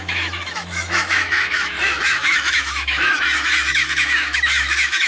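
Penguin colony calling: many birds' overlapping honking calls at once, a dense, loud chorus that cuts off suddenly at the end.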